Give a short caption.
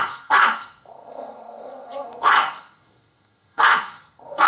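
A small dog barking at birds.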